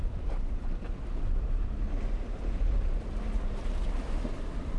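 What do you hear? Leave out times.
Surf and breaking waves with heavy wind buffeting the microphone, over the running hum of a small center-console boat's Suzuki outboard motor as it crosses rough water.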